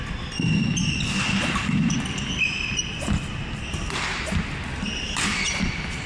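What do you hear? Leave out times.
Badminton rally.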